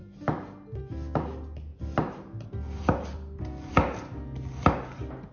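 Chef's knife slicing an onion into half rings on a wooden cutting board: seven even chops, a little under one a second, each blade stroke ending in a knock on the board.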